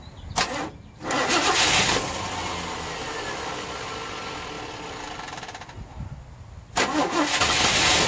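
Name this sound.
truck engine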